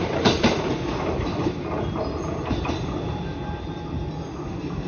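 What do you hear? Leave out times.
E259-series Narita Express electric train pulling away and accelerating.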